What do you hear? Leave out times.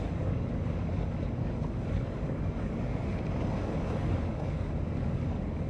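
Wind buffeting the microphone over the wash of water.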